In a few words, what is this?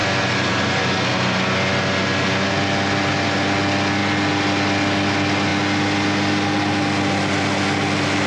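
snowmobile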